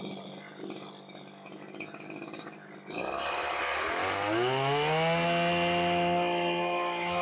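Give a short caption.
Mitsubishi TL20 20cc two-stroke brush cutter engine pull-started, catching after a couple of short pulls and idling.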